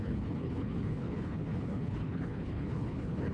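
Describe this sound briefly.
Steady low rumble of an Airbus A320's engines and airflow heard inside the passenger cabin during the descent for landing, with a faint steady hum.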